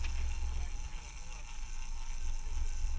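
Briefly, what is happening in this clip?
Steady low rumble of a sportfishing boat's engines with wind on the microphone, and a few sharp clicks.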